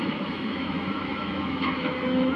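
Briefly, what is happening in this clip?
Tata Hitachi 210 excavator's diesel engine running steadily as it digs in mud.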